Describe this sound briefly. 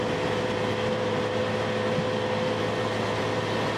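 Motorcycle riding at a steady speed, heard through a helmet-mounted mic: an even engine hum with wind rushing over the microphone.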